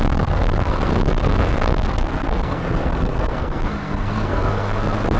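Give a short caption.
Motorcycle ride heard from on the bike: steady wind rush and engine running throughout.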